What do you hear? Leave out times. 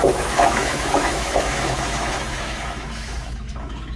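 Kohler Kingston Waterguard commercial toilet flushing from a flushometer valve.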